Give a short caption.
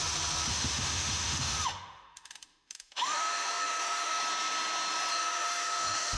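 Cordless drill spinning a wire wheel brush against a rusty steel bolt clamped in a vise, scrubbing off surface rust to uncover a blocked grease passage. The motor whines steadily in several runs with short stops and restarts.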